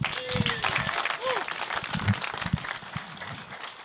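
Light, scattered audience applause, faint and irregular, with a brief voice or two in the background.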